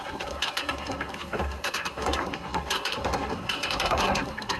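Malfunctioning railroad crossing gate mechanism clicking and rattling irregularly over a low uneven hum as the gate arm jitters back and forth with no train present.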